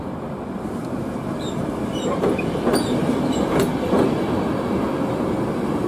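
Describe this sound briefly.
ÖBB push-pull train of double-deck coaches, pushed by a class 1144 electric locomotive, passing close by. Its wheels click sharply over the rail joints.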